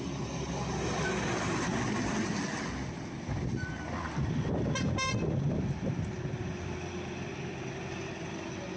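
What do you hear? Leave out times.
Heavy diesel goods trucks pulling slowly round a tight hairpin bend, a steady low engine drone with tyre noise that swells as each truck passes.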